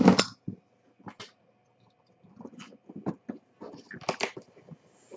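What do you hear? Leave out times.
Cardboard tear strip being ripped along a sealed trading-card box in long rasping pulls.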